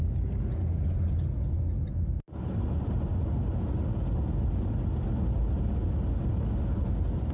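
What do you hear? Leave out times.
Steady low rumble of a car's engine and tyre noise heard from inside the moving car on the highway.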